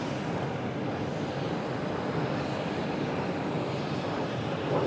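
Jet noise from Blue Impulse's Kawasaki T-4 twin-turbofan trainers flying high overhead, a steady rushing rumble that swells slightly near the end.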